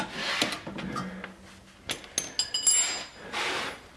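Steel hand tools clinking and clattering as they are handled and set down, with a few short bright metallic rings about two to three seconds in.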